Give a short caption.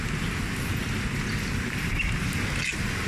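Outdoor city street sound heard on a hand-held camera while walking: a steady low rumble of traffic and wind on the microphone.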